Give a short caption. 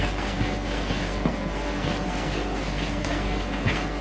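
Bread dough being kneaded by hand on a wooden table: soft rubbing and pressing, with a light knock now and then as the dough and hands strike the tabletop, over a steady low hum.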